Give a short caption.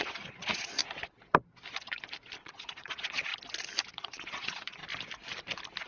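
Baking paper crinkling and rustling as it is pulled away from a baked cheesecake on a wooden board, a steady crackle full of small clicks.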